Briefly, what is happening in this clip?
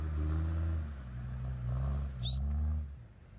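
Off-road 4x4 engine revved in repeated short bursts, its pitch rising with each blip.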